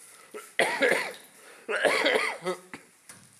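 A person coughing: two loud coughing bouts, the first about half a second in and the second a second later.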